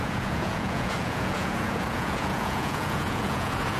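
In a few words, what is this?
road traffic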